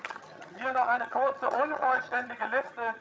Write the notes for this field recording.
preparation for demonstration, a speaker announces some requirements and program details. (Sony PCM D50)